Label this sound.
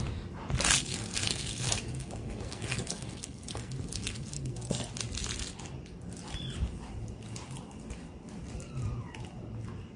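rustling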